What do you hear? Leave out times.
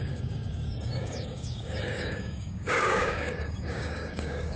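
A man breathing hard after running.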